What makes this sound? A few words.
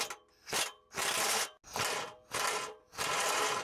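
impact wrench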